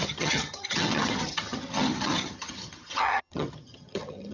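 Rattling and scratching at a plastic pet carrier's wire door as a dog and a hand work at it, with a short loud cry about three seconds in. Near the end, after a sudden break, a low steady sound begins.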